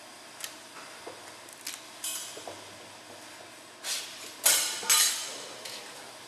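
Hand-lever bench shear cutting thin 0.019-inch steel sheet: light clicks and clinks, then two loud scraping crunches of the blade about two thirds of the way through, after a smaller one just before.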